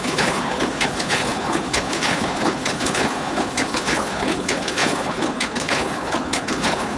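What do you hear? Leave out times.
Xerox AltaLink B8065 office copier running a copy job at speed: its document feeder and print engine whir steadily while paper feeds through in a rapid, even run of clicks.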